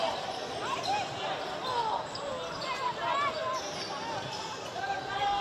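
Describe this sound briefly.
Pitchside sound of a women's football match: players shouting and calling to one another across the field, with thuds of the ball being struck.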